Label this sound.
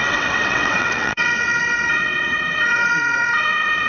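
ambulance siren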